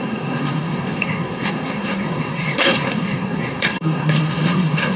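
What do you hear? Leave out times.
Sharp knocks while a canvas swag tent is pitched.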